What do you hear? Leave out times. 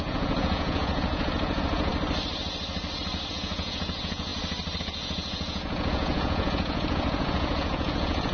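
Stationary diesel engine running steadily, belt-driving a circular saw blade that rips coconut palm wood.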